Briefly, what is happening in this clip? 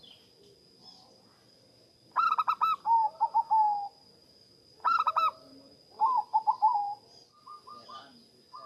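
Zebra dove (perkutut) cooing.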